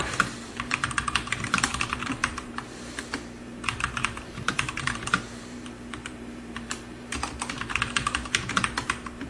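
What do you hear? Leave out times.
Typing on a computer keyboard.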